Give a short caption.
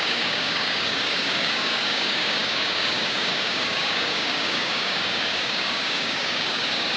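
Water pouring over a dam spillway into churning whitewater: a steady, loud rushing noise.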